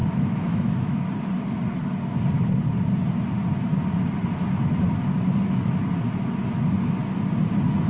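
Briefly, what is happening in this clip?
Steady low outdoor rumble picked up by the nest camera's microphone.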